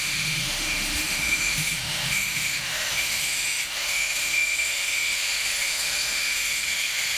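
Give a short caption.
Electric angle grinder cutting into steel, a steady high whine over the hiss of the disc on metal. The whine wavers slightly in pitch now and then.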